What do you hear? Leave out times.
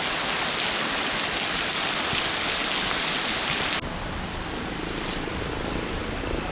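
Wind on the microphone outdoors.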